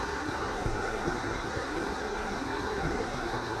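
Steady cabin noise inside a Mercedes: the ventilation fan blowing over the idling engine, with a couple of soft bumps.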